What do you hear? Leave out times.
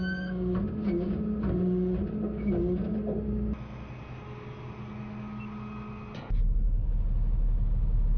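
Flatbed tow truck's engine running steadily while cars are winched and loaded.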